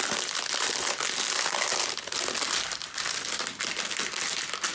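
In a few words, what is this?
plastic bag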